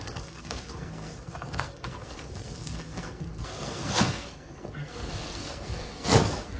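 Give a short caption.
Large cardboard box being pulled open and its lid dragged off a mirror on carpet: rustling and scraping of cardboard.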